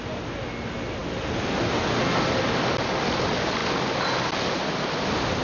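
Steady rushing of wind and sea, swelling about two seconds in.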